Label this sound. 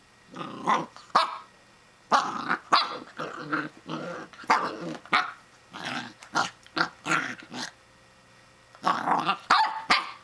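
dog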